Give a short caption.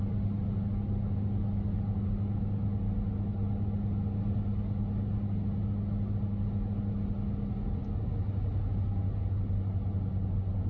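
Car cabin at highway speed.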